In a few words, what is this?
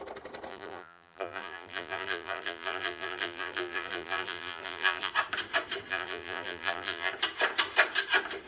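spokeshave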